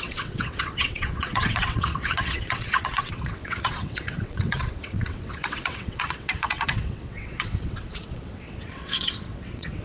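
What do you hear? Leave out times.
Food crackling and spattering in hot oil in a pan.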